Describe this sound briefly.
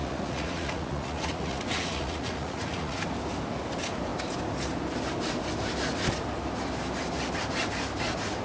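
Cloth rag rubbing and wiping over the greasy steel end of the rear axle drive shaft, a run of short scuffing strokes.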